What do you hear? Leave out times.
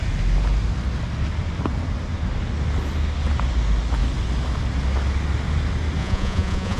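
Steady rushing of a small waterfall and creek, with a low rumble of wind on the microphone and scattered small clicks and snaps.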